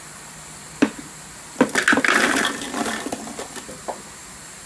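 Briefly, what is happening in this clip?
Wild strawberries being moved into a plastic food-processor bowl.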